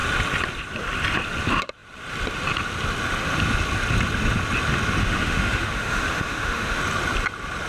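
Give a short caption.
Shallow river rushing over a gravel riffle, a steady sound of running water.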